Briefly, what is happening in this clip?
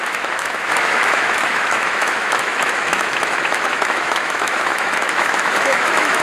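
Sustained applause from a large audience in a standing ovation.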